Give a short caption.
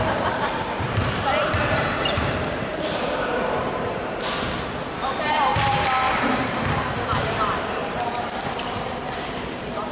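Players' voices calling out in a large echoing sports hall, with a basketball bouncing on the hardwood court a few times.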